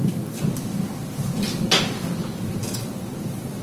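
Scattered light knocks, bumps and rustling of things being handled, with a sharper knock about two seconds in, over a low room murmur.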